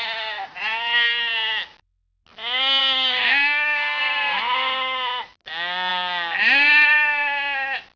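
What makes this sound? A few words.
sheep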